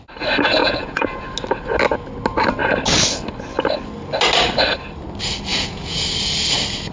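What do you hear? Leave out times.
A series of sharp metal clanks and knocks as an air hose and its fittings are handled.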